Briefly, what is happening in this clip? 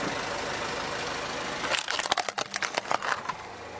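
A car idling while its tyre rolls slowly onto plastic toy vehicles, which crack and crunch under the weight in several separate bursts of snapping plastic. The engine hum changes abruptly between the bursts where one crushing clip cuts to the next.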